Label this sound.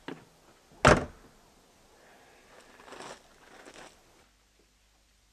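thump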